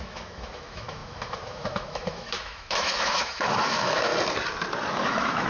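Skateboard on a concrete path: sharp clacks of the board about three seconds in, then the wheels rolling with a loud, rough hiss.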